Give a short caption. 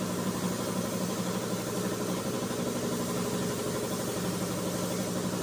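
Steady mechanical drone of a running motor.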